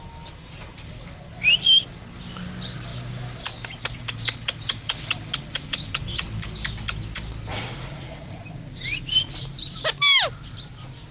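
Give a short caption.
Psittacula parakeets calling.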